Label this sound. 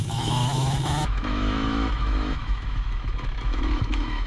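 dirt bike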